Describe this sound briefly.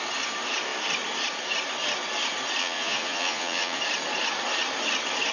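Single screw snack-food extruder running steadily, with freshly puffed snack pieces spilling out onto the pile. It makes a dense, even noise with a fine rapid rattle that does not change.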